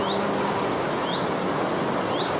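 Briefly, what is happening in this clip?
Outdoor meadow ambience of insects buzzing faintly over a steady hiss.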